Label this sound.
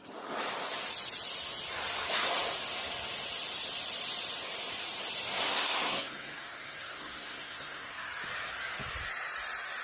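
air valve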